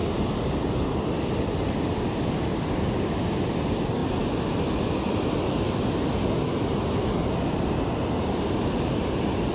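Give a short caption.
Water pouring over a low concrete spillway dam and churning into the river below, a steady, unbroken rushing.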